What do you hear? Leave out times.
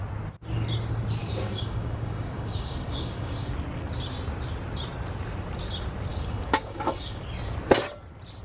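A wooden spoon knocking now and then against a metal pot while stew is stirred.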